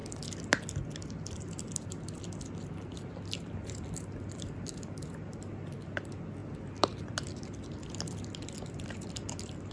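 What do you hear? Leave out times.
Italian greyhound puppy gnawing a green breath-freshening dental chew stick.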